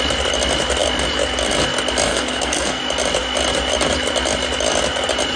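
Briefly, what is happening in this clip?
Electric mixer beating freshly cooked choux dough to cool it.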